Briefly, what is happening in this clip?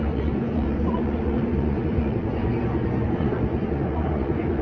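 Kinki Sharyo–Kawasaki-built electric multiple unit train running at steady speed, heard from inside a passenger car: a continuous rumble of wheels on rail with a steady hum from the running gear.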